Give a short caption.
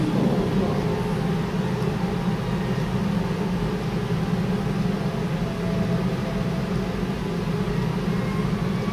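Steady low hum with hiss: room or recording background noise, with no distinct events.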